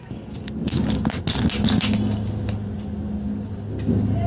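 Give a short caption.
Plastic candy packaging crinkling and crackling in the hands.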